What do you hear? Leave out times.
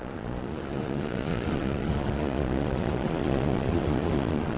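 Lake Superior waves breaking and washing over a rocky shore of broken stone, swelling and easing as each wave comes in, with wind rumbling on the microphone.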